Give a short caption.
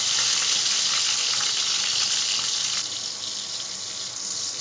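Green bell pepper pieces sizzling loudly as they fry in hot oil in a nonstick pan, with a metal ladle stirring and scraping through them.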